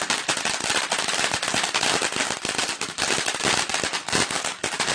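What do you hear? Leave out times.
Ground fountain firework spraying sparks: a hissing rush packed with rapid small crackling pops.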